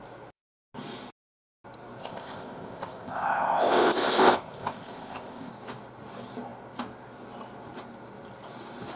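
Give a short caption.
A person eating ramen.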